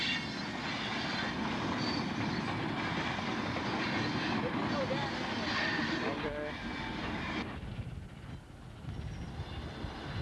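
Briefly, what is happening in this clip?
Freight cars rolling past at close range: steel wheels on rail, clacking over the rail joints, with some wheel squeal.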